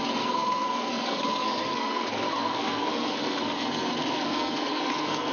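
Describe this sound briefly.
Small animal feed pellet mill running steadily while being fed mixed meal, a constant mechanical drone with a high, even whine.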